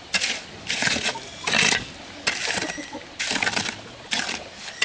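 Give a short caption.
Hand tool working a wooden column.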